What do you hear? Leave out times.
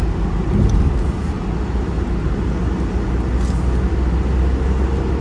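Car driving on a city street.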